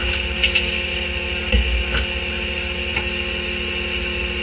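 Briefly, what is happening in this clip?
Diesel engine of an Autocar garbage truck with a Leach rear-loader body running steadily, with its hydraulic packer system.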